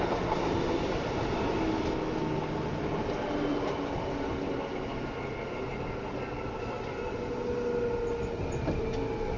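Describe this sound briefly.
Seibu 2000 series commuter train running: loud traction motor and gear whine over a steady rumble of wheels on rail. The whine lines shift slowly in pitch.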